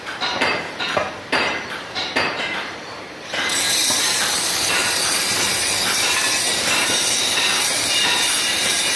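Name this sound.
metal knocking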